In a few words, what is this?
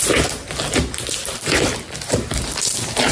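slime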